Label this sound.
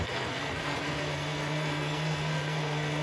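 blender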